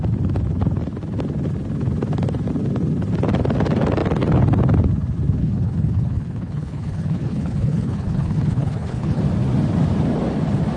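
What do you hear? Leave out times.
Steady helicopter engine and rotor noise, heard from on board.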